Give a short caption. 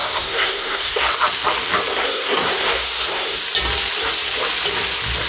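Chopped onion, garlic and ginger sizzling in hot oil in a pot, while a silicone spatula stirs and scrapes through them.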